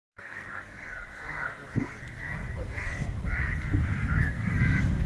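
Crows cawing over and over, short harsh calls coming two or three a second, over a low rumble of wind on the microphone. A single sharp knock sounds about two seconds in.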